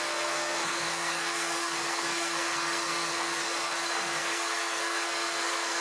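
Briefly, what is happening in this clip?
High-speed router spindle of a CNC-Step High-Z CNC router running with a steady whine and hiss while drilling holes in a carbon-fibre sheet, with a lower hum pulsing on and off.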